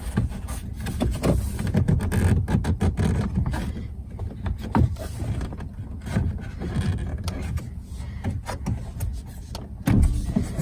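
Plastic dash trim bezel around a 2019 Toyota Tundra's gauge cluster being pried and pulled loose by hand: irregular small clicks, creaks and rubbing of plastic, then one sharp loud snap a little after ten seconds in as a retaining clip lets go.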